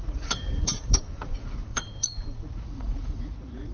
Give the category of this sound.
Sound effects > Objects / House appliances